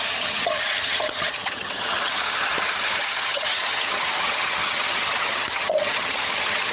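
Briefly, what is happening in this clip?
Meat, tomatoes and peppers sizzling in a cast-iron Dutch oven, with a wooden spoon stirring and knocking against the pot.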